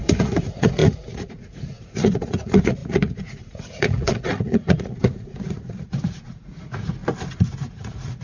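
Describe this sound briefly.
Hand-work with flexible heater ducting and its plastic fittings.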